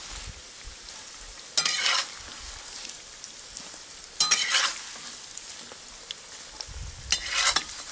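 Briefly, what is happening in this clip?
Young potato wedges frying in hot oil in a kazan: a steady sizzle.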